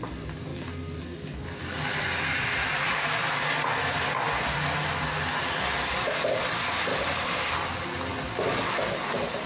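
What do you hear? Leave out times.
Metal spatula scraping and clacking against a wok as sliced shallots, garlic and chilies are stir-fried in a little oil over a steady sizzle.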